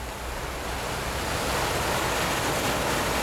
頭城鎮龜山里, Yilan County - Rocks and waves
Sitting on the rocks, Rocks and waves, Sound of the waves, Very hot weather, There are boats on the distant sea
Zoom H6+ Rode NT4
29 July 2014, ~16:00